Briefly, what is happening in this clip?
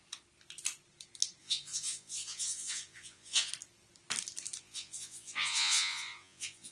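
Crinkly plastic wrapper of a hard sour candy being picked at and unwrapped by hand: a run of small crackles and clicks.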